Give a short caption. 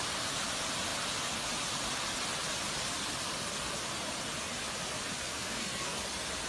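Waterfall in flood spate, muddy forest runoff after heavy rain pouring over its tiers with a steady rush of water.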